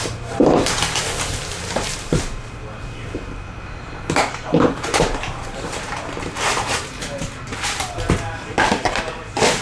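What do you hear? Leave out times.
Foil trading-card pack wrappers being torn open and crinkled, with cards and a cardboard box handled: scattered sharp crackles and snaps.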